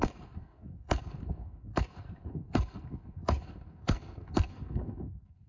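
Seven shots from an M1911A1 .45 ACP pistol, each sharp crack trailed by a short echo, coming faster toward the end.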